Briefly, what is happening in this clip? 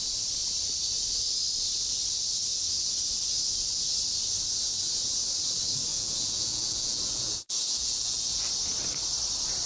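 A dense chorus of insects shrilling steadily, a continuous high-pitched drone.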